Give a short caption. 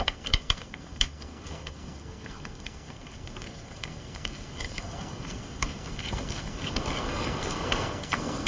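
A precision screwdriver backing small screws out of a metal gimbal head.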